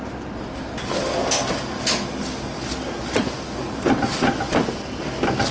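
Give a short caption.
Hand-breading a large minced-meat cutlet: rustling and crunching of panko breadcrumbs pressed on by gloved hands, with irregular light clicks and knocks, over a steady low hum.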